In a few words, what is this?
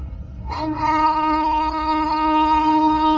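train horn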